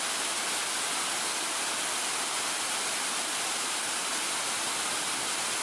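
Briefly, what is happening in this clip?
Whitewater pouring through a dam's sluiceways and churning over rocks below: a steady, unbroken rush of falling water at an even level throughout.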